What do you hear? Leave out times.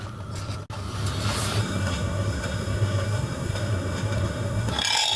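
Hand hacksaw cutting through a solid block of cast iron clamped in a bench vice, in steady, even back-and-forth strokes with a ringing edge to each stroke.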